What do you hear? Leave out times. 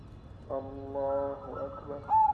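Zebra dove (perkutut) cooing.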